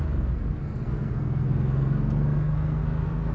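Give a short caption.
Air-cooled 3.6-litre flat-six of a 1993 Porsche 964 Carrera 2 heard from inside the cabin under way, the revs climbing and dropping back several times as the car accelerates.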